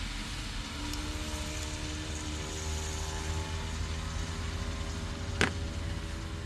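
Steady background noise with a low hum and a faint engine-like drone, broken about five seconds in by a single sharp click as the homemade bolt-and-nut tool is set down on the work surface.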